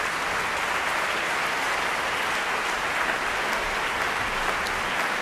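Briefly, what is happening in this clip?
Audience applauding steadily, a dense even clapping.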